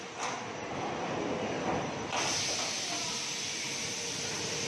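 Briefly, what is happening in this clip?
A 50 kW slide-way high-frequency plastic welding machine in operation.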